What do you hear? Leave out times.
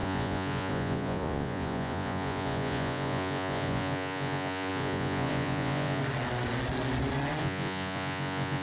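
DJI S800 hexacopter's six Tiger MN4014 320KV motors with 15-inch propellers humming in flight, the pitch wavering and beating as the motors keep correcting against gusty wind.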